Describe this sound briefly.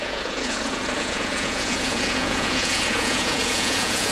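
BR Standard Class 8P three-cylinder Pacific steam locomotive 71000 "Duke of Gloucester" and its coaches passing at speed.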